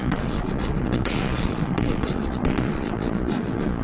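Chalk writing on a chalkboard: scratchy strokes broken by several sharp taps as the chalk meets the board.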